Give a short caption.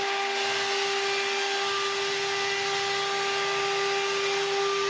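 CNC router spindle running steadily at speed while it engraves grooves into a wooden door board: a constant high whine over a hiss.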